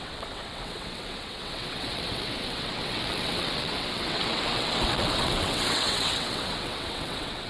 梅石村, Nangan Township - Sound of the waves
In front of the small temple, Sound of the waves